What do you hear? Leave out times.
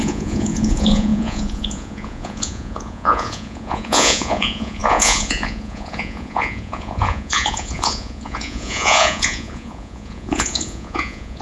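Close-up mouth sounds of eating linguine in tomato sauce: chewing and slurping of the pasta, with scattered sharp clicks from a fork against the frying pan as the noodles are twirled.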